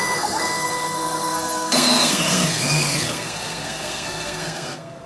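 Home-built CNC milling machine running: its motors whine in steady tones that step and glide up and down in pitch as the axes change speed, over a steady high whine. It gets louder about two seconds in and drops lower near the end.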